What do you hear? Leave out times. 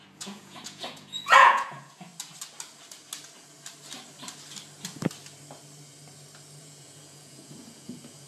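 A dog barking.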